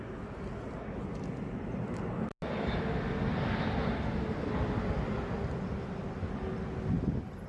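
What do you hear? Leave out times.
Traffic noise in a parking lot, with a nearby vehicle's engine running as a faint steady hum.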